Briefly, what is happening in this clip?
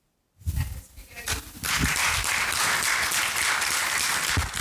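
Audience applauding.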